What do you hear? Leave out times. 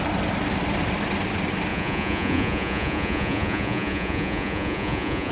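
Diesel engine of a Marcopolo Paradiso coach running as the bus manoeuvres slowly past close by.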